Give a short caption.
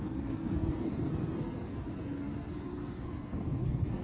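Sydney Trains electric suburban train pulling out of the station.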